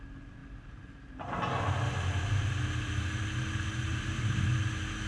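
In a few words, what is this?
jet ski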